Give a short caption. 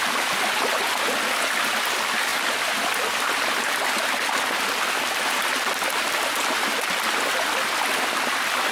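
Steady rain falling: an even, unbroken hiss of water with many small drop ticks scattered through it.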